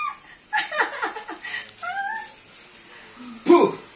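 A woman's short, high-pitched rising cries of pain, twice, as pressure is applied to her feet during pressure-point massage, with a loud vocal outburst near the end.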